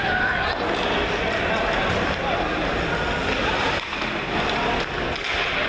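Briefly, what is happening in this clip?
Youth ice hockey game heard from the stands: skates scraping on the ice and voices calling out.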